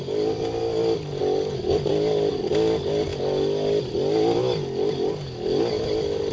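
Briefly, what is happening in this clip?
Can-Am Renegade 500 ATV's single-cylinder engine running under throttle, its pitch rising and falling repeatedly as the rider speeds up and backs off.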